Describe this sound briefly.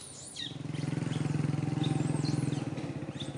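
Infant macaque crying: repeated short arching squeals, often in quick runs of two or three, with brief pauses between runs.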